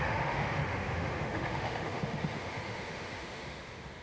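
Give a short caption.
A Class 66 two-stroke diesel locomotive hauling a freight train of hopper wagons passes through.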